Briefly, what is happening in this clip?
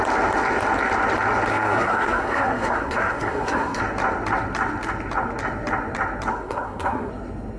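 Audience applauding.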